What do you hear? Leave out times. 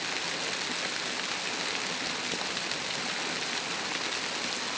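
Grotto Falls waterfall pouring as a thin curtain of water onto wet rock and a shallow pool, a steady, even splashing hiss.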